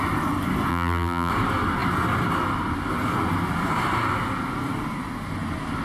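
Mitsubishi L200 pickup's engine running steadily under load as the truck tries to drive out of a deep mud rut.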